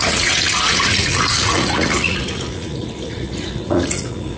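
Water poured from a plastic bowl into a stainless steel pot of fish pieces, splashing most strongly for the first couple of seconds and then trailing off. A short knock comes about four seconds in.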